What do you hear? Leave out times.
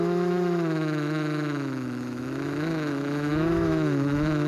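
The brushless motors and propellers of a ZMR250 racing quadcopter, heard through its onboard keychain camera's microphone, whining with a pitch that swoops up and down continually as the throttle changes.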